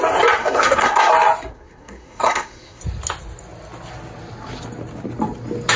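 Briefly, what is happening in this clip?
Empty aluminium soda can clattering and skittering over a tiled floor as a puppy bats and chases it.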